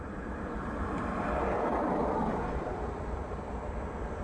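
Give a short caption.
Steady low rumble of road traffic.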